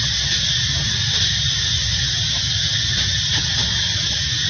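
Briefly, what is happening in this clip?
Steady insect chorus, a continuous high-pitched buzz, over a low rumble.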